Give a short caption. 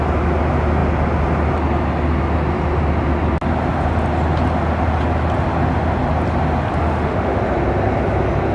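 Steady cabin noise of a Boeing 737-800 in flight.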